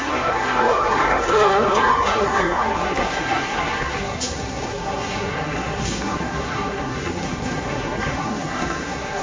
metro koto
juL : inside the metro station of pere lachaise, a koto player creating a contrasted ambience withe the surrounding casual sounds. time for a sharawadji effect...